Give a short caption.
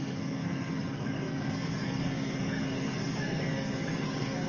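LEGO train rolling past close by on plastic track: a steady whirring rattle of its motor and wheels.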